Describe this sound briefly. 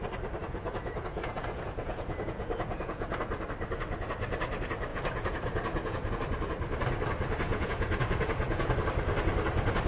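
Steam locomotive hauling a train of coaches as it approaches.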